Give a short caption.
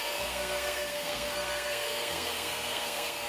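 Vacuum cleaner running steadily with a whining motor, its hose and brush nozzle drawing lint from a clothes dryer's lint-trap housing; the low rumble of the suction comes and goes as the nozzle is moved about.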